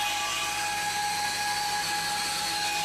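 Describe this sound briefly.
Small axial cooling fan on a power amplifier's heatsink, running steadily with a whine made of several steady tones over a noisy rush.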